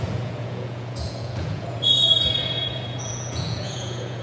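Volleyball gym between rallies, with a steady low hum. About two seconds in comes a loud, shrill, high-pitched tone lasting about half a second, followed by several shorter high squeaks.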